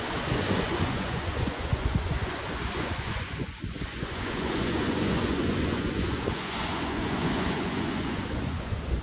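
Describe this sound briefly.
Small sea waves washing in at the shoreline.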